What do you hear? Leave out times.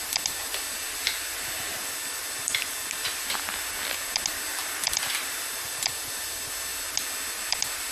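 Computer mouse buttons clicking.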